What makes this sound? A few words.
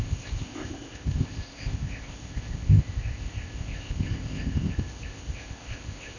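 wind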